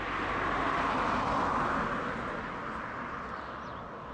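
A road vehicle passing by: an even rushing noise that swells to a peak about one and a half seconds in and then fades away.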